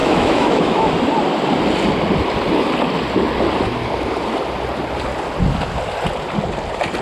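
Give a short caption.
Small waves washing in over flat sand at the water's edge.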